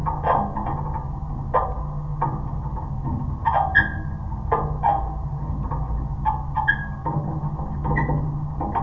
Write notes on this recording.
Winter skiing tracks and lifts. Geophone on flag stick.